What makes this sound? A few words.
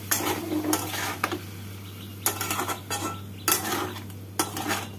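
spatula in pan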